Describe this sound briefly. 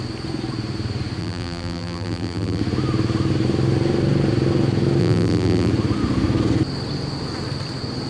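Steady high-pitched drone of insects, constant throughout.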